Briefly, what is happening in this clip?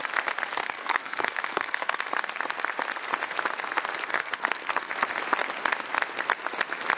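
Audience applause.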